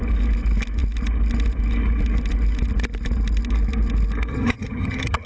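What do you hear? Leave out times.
Mountain bike riding a dirt singletrack: a constant heavy wind rumble on the camera's microphone, with the bike's rattles and knocks over the rough trail.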